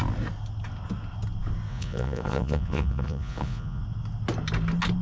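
Scattered plastic clicks and knocks from handling and fitting the cabin air filter and its tray into the housing behind the glovebox, over a steady low hum.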